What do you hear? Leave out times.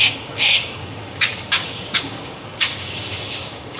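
Blue jays calling.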